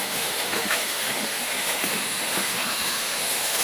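Spring water running and trickling over rocks in a small mountain stream, a steady splashing hiss, with a few faint clicks.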